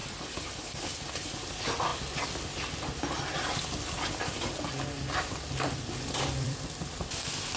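Scrambled egg with onion-tomato masala sizzling in a nonstick frying pan while a spatula stirs and scrapes it, with scattered short scraping taps against the pan.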